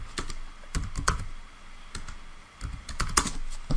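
Typing on a computer keyboard: a few quiet, irregularly spaced key clicks as a word is finished and entered.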